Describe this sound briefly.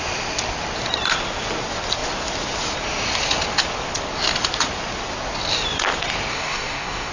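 Carving knife slicing shavings from a green trembling aspen spoon blank.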